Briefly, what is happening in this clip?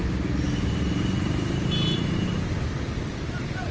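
Slow, dense road traffic of motorcycles and container trucks.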